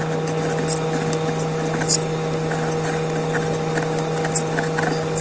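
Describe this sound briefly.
A steady, faint electrical hum, with faint scattered scratches and ticks of a fountain pen nib dragging across paper as it writes.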